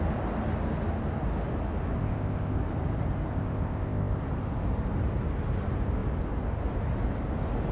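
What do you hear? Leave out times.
Jet airliner engines heard at a distance.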